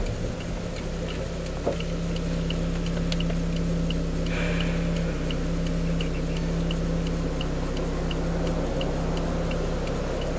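Car turn-signal indicator clicking steadily, about two to three light ticks a second, over the steady low hum of the engine heard inside the cabin.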